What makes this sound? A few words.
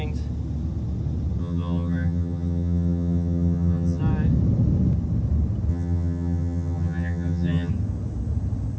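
engine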